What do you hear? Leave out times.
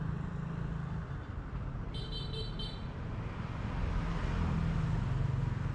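Street traffic: a steady low engine rumble of vehicles.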